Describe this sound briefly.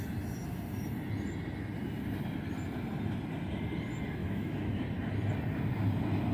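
BNSF double-stack container train's well cars rolling past: a steady rumble of steel wheels on rail that swells and eases a little.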